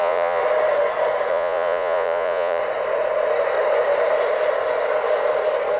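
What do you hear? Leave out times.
O-scale model train with MTH Railking Alco C628 diesel locomotives running past on three-rail tubular track. It makes a steady rolling noise of metal wheels on the rails and the locomotive's running motor.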